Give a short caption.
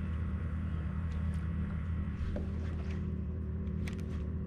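Steady low hum with scattered light clicks and taps.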